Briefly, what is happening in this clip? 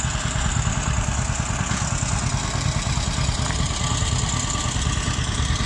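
An engine idling steadily, with a low, rapid pulse.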